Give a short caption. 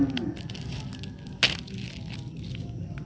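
Hand crinkling and pressing a water-filled plastic bag.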